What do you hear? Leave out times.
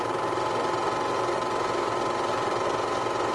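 A small machine running steadily: an even whirring with a fast, fine rattle and a few steady tones.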